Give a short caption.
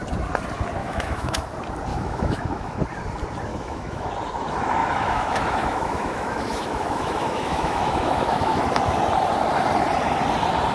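Street traffic rumble with wind buffeting the microphone.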